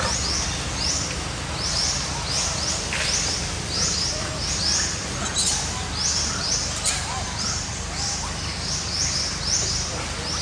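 Outdoor ambience: a short, high chirp repeats several times half a second in runs, over a steady low rumble. A brief sharp sound stands out near the end.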